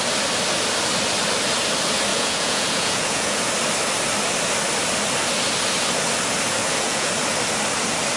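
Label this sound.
waterfall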